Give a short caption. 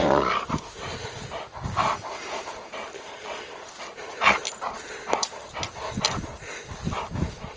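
A dog panting hard while it tugs and wrestles over a toy in play, with a few louder spells of dog noise along the way.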